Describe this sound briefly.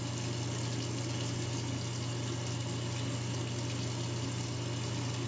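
Cordless electric trimmer running with a steady low hum as it is worked over the face and neck.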